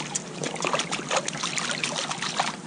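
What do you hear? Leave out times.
Water splashing and trickling with many irregular light clicks and taps, as a small hooked brown trout is played and brought in at the surface on a fly rod.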